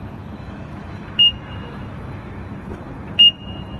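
Pedestrian crossing push-button unit beeping: a short, high beep with a brief ringing tail every two seconds, twice here, the second louder. It is the crossing's audible signal while the unit shows WAIT.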